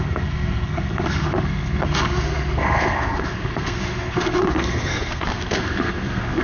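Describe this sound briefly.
A hydroponic bucket and plant being handled: knocks and clicks of the plastic bucket and net pot, leaves rustling, and some splashing and trickling of water as the root mass is lifted out of the bucket.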